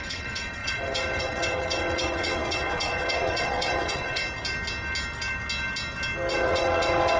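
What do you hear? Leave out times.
Railroad crossing bell ringing rapidly and without a break while the crossing signals are active.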